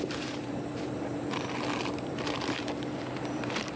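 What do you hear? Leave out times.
Plastic bags and snack packaging crinkling and rustling in repeated bursts as gloved hands rummage through them, with a few sharp crackles. A steady low hum runs underneath.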